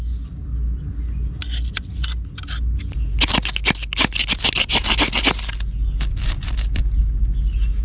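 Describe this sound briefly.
Ferro rod scraped with a knife to throw sparks onto camphor and gauze tinder. It goes as a few single strikes.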